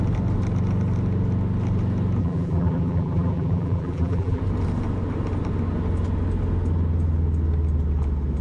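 Subaru WRX turbocharged 2.5-litre flat-four with an Nvidia Q300 cat-back exhaust, a steady low exhaust drone heard from inside the cabin while driving. Its pitch eases down a little about halfway through. A light rattle comes from the loose action-camera cover.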